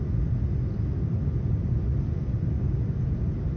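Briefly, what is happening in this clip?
Steady low rumble of engine and airflow noise inside the cabin of an Airbus A330-300 airliner descending on approach to land.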